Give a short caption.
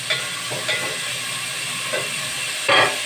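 Chopped bacon frying in lard in an aluminium pot, a steady sizzle.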